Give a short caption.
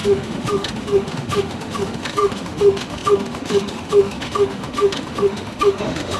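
Old Ruston Hornsby diesel engine running steadily under load, driving a stone flour mill (chakki) grinding wheat.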